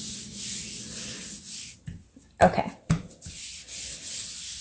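Nitrile-gloved hand rubbing across fondant pressed into a silicone mold, a dry swishing that comes and goes in strokes. About halfway through there is a short squeak followed by a soft knock.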